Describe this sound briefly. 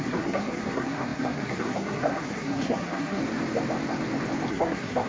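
Aquarium pump humming steadily, with a constant fine crackle of water bubbling and trickling.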